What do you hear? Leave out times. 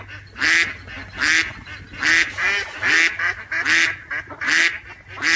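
Mallard ducks quacking.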